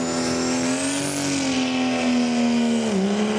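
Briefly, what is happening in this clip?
Turbocharged diesel pickup engine at full throttle, pulling a sled under heavy load.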